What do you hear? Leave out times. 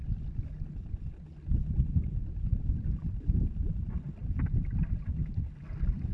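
Wind buffeting the microphone with a choppy low rumble, over the water wash and paddle strokes of a two-person racing canoe underway.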